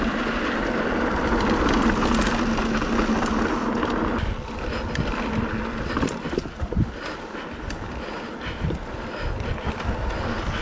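Wind rushing over the microphone as a mountain bike rolls along a trail, with scattered knocks and rattles from the bike over rough ground in the second half.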